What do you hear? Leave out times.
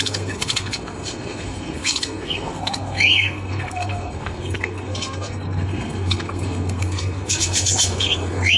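Pet budgerigars and cockatiels chirping and chattering, with bursts of wing flapping as birds fly on and off a perch.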